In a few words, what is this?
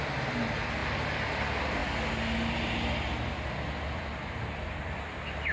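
traffic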